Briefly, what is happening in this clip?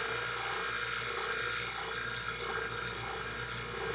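Electric vacuum pump running steadily, a low hum with a high whine over it, drawing the air out of a bell jar so that the water inside boils at room temperature.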